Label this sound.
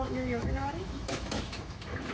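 wind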